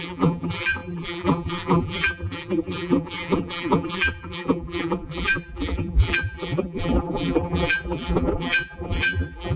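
Hand socket ratchet clicking in a steady run, about two or three clicks a second, as it is swung back and forth to tighten a bolt on the spare tire carrier's door-hinge mount. The bolt is being run up snug before its final torque.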